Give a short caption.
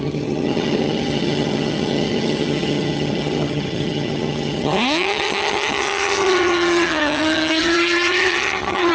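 Sport bike engine running and revving, its pitch creeping up.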